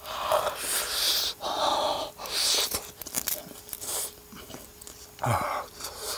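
A person eating a hot baked potato, huffing several short breaths out through the mouth to cool the hot mouthful while chewing.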